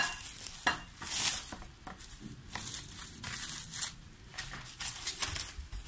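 Plastic cling film crinkling and rustling as hands gather it tightly around a stacked bread loaf, a run of irregular crackles.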